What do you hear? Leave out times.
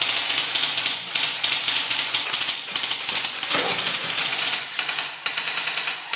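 Custom-built Systema M4 airsoft rifle firing long full-auto bursts, a fast, even rattle of shots.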